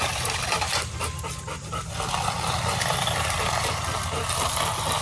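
A Labrador retriever puppy panting, with a few light clicks about a second in.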